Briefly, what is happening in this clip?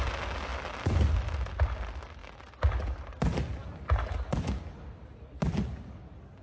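Aerial firework shells bursting overhead: a rapid series of about a dozen loud booms, some in quick pairs, with a hissing crackle building in between.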